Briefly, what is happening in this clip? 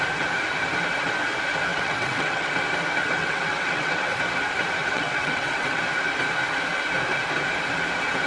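Metal lathe running steadily while a twist drill in the tailstock bores into the spinning workpiece, its spindle and gearing giving an even hum with a steady high whine.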